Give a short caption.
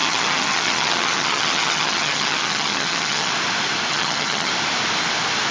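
Steady rush of water from a small waterfall and a stream running over rocks, shifting slightly in tone a few times.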